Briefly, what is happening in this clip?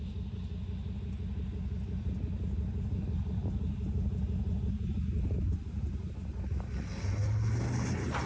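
Duramax diesel pickup engine running with a steady low rumble.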